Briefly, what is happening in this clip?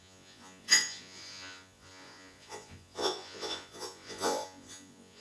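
A metal fork stirring spicy instant ramen noodles and their seasoning paste in a bowl, clinking against the bowl at irregular moments.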